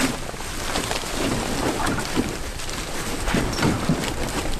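Dry corn stalks rustling and crackling as stubbled layout blinds are shoved and packed into a wooden trailer, a dense run of irregular crackles and snaps.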